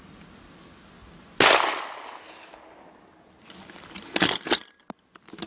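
A single shot from a .223 Remington Bars 4-1 bolt-action rifle: a sharp crack with a trailing echo that fades over about a second. It misses a fox at long range. A few seconds later come several short clicks and knocks.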